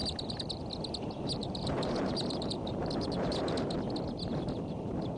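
Rapid clusters of short, high chirps from downy bald eaglets in the nest, over a loud, steady rush of wind on the microphone.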